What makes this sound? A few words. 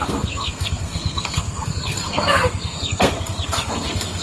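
mortar and pestle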